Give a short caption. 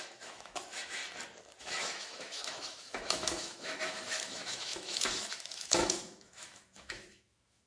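A knife cutting through the crisp crust of a freshly baked focaccia in its baking tray: irregular crunching strokes.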